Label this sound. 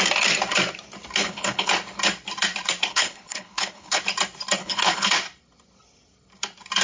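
toy truck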